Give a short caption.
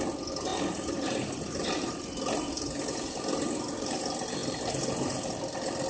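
Pulian JWS 260 stainless-steel processing machine running with a rattling mechanical sound while dried plant material is fed into its hopper.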